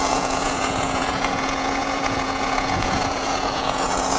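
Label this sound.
welding carriage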